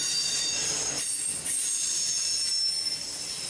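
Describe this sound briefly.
Loaded autorack freight cars rolling past close by: a steady rumble of steel wheels on rail, with high-pitched wheel squeals coming and going throughout.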